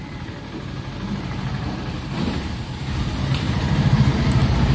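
Auto-rickshaw engine running as the three-wheeler comes closer, getting steadily louder, most of all from about three seconds in.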